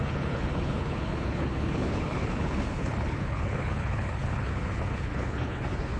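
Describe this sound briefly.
Honda Transalp XL650V's V-twin engine running at a steady pace under way, with a constant broad hiss of wind over it.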